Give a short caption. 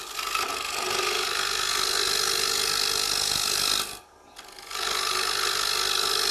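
Wood lathe spinning a wooden bowl blank while a round tungsten carbide cutter on a turning tool scrapes across it, a steady rasping cut as the blank is roughed to round and the bowl shape is formed. The cutting runs in several long passes with short breaks between them.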